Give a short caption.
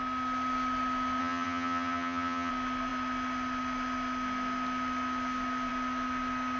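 Electric paint heat gun running steadily: an even fan-and-motor whir with a low hum and a thin higher whine held at constant pitch.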